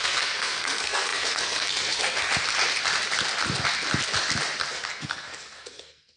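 Audience applauding, many hands clapping at once; the applause fades out about five and a half seconds in.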